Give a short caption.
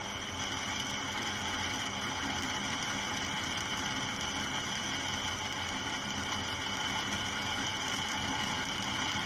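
Peugeot Outillage drill press running with an 8 mm twist bit boring into scrap metal: a steady motor and spindle hum under the scraping of the bit cutting, growing gradually louder. The spindle speed is one the owner finds almost too fast for metal.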